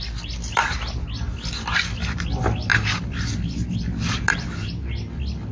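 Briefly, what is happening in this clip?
A hand kneading and squeezing fish bait in a steel bowl: wet squelching and scraping.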